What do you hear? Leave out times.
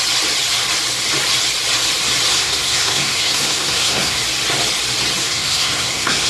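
Ground meat sizzling steadily as it fries in a pan on a gas stove, stirred with a wooden spatula, with a few short knocks of the spatula against the pan.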